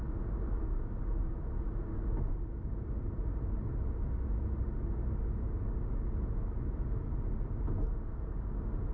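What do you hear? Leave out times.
A car being driven: a steady low rumble of road, tyre and engine noise with a faint steady hum.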